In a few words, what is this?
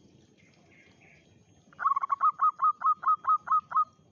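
zebra dove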